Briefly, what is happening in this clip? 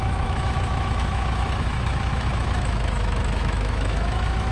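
Frick circular sawmill running steadily, powered by a Minneapolis Moline engine, with a loud low drone and a whine that sags and recovers in pitch a few times.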